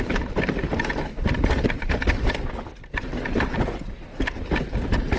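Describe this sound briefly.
Mountain bike ridden down a rough dirt trail: tyres rolling over dirt and roots with constant rattling and clattering of the bike over bumps, with a heavy low rumble.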